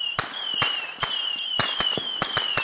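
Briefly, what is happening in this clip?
Consumer ground fireworks going off: a high, wavering whistle over a stream of sharp pops and crackles.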